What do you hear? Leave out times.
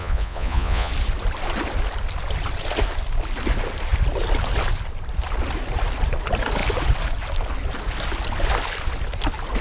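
Kayak paddle blades splashing into choppy water stroke after stroke, over a steady low rumble of strong wind buffeting the microphone.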